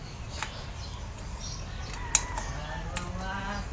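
A few light metallic clicks of a hand tool on the valve tappet adjuster of a small four-stroke motorcycle engine during a valve clearance adjustment, the sharpest about two and a half seconds in. A faint, wavering pitched call sounds in the background in the second half.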